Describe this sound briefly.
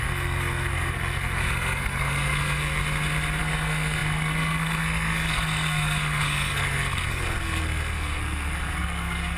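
Motorcycle engine running hard at track speed, its pitch falling as it slows for corners and rising again as it accelerates out.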